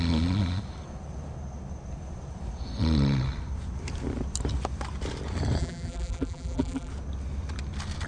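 A person snoring: two loud snores about three seconds apart, over a steady low hum, with fainter short ticks afterwards.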